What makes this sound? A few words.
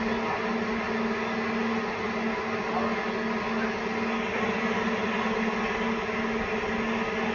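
motor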